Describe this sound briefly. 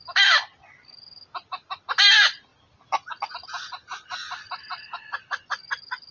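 Red junglefowl calling.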